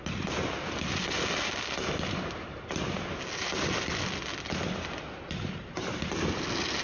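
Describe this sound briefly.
Fireworks display: a continuous run of shell launches and aerial bursts, heard as sharp bangs coming one after another.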